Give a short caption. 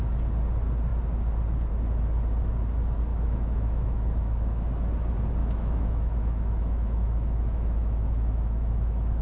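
MAN truck's diesel engine running under way with road noise, a steady low drone.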